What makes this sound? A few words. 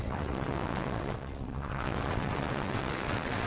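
wind noise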